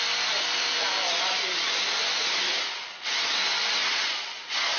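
Red corded hammer drill drilling upward into a ceiling, a steady loud grinding run that stops briefly about three seconds in and again just before the end, then restarts.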